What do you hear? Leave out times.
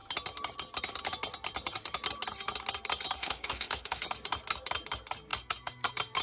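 Eggs being beaten with a metal utensil in a stainless steel bowl.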